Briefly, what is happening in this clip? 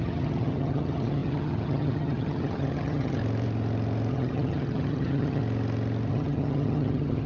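Cruiser motorcycle engine running steadily at highway speed, heard from the rider's seat as a deep, even drone, with the engine note shifting slightly a few times. Wind rush and tyre hiss on the wet road run under it.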